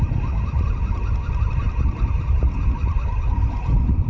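Fly reel clicking rapidly and ringing as line is wound in during the fight with a big red drum, over the rumble of wind on the microphone.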